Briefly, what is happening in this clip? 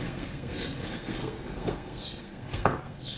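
Rolling pin rolling out layered, flour-dusted dough on a stone countertop.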